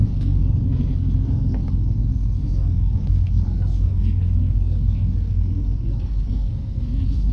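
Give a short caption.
A diesel train's engine and running noise, heard from inside the passenger car as a steady low drone.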